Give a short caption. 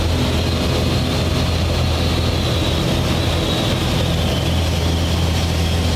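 Light aircraft's piston engine and propeller running steadily in cruise, a loud, even drone with a hiss, heard from inside the cockpit.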